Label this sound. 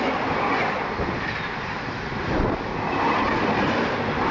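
train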